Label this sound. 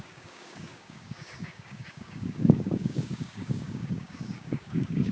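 wind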